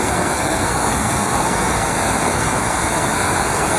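A large fountain's many water jets and arcs splashing down into its basin: a steady rushing hiss.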